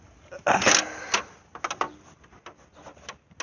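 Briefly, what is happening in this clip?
A ladder being set up against the camper trailer's side.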